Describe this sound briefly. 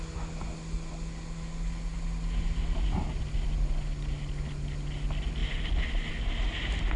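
Jet ski running at speed on a river.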